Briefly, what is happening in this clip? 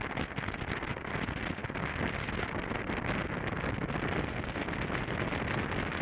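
Steady wind rush buffeting the microphone of a camera on a moving BMW R 1200 GS Adventure motorcycle at road speed, with the bike's boxer-twin engine running underneath.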